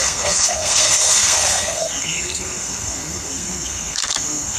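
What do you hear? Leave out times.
Outdoor ambience with a steady high insect-like buzz, faint scattered bird calls and two swells of noise.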